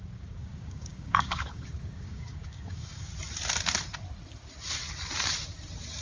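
Muddy water sloshing and squelching as hands and feet work through a shallow ditch, with a few short splashes about one and a half, three and a half and four and a half seconds in, over a steady low rumble.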